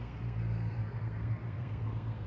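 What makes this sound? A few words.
vehicle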